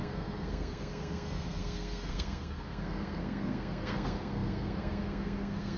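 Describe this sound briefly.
Electric water booster pumps running with a steady hum.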